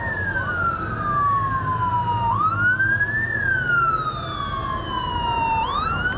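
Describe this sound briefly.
Motorcade escort sirens wailing.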